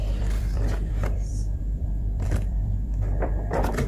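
Handling of a cardboard doughnut box as it is moved and opened: a few scattered knocks and rustles, then a quick cluster of them near the end.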